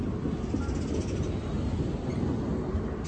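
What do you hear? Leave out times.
SNCF Z 23500 (TER 2N) double-deck electric multiple unit running past along the platform, a steady rumble of wheels on rail with a few sharp clicks.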